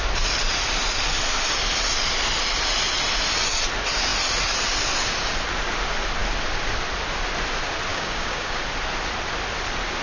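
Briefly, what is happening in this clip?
Aerosol can of contact cleaner spraying in long hissing bursts.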